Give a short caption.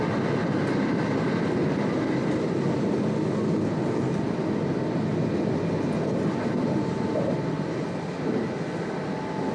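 A Kintetsu 1026 series electric train with Hitachi GTO-VVVF drive, running at speed between stations and heard from inside the car. The wheels rumble on the rails throughout, with steady whining tones from the traction motors that come and go.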